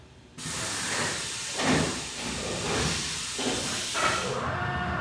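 Compressed air blasting inside the enclosure of a Haas UMC-750 five-axis CNC mill: a loud, steady hiss that starts suddenly about half a second in and stops shortly before the end, with lower mechanical machine sounds underneath.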